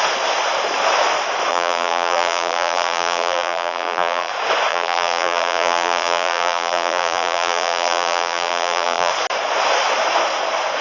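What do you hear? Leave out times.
African elephants splashing and churning the water as they bathe in a muddy waterhole.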